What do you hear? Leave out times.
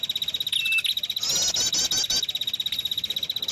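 Bird-lure recording of ashy tailorbird (prenjak kepala merah) calls.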